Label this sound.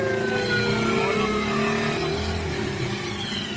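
siren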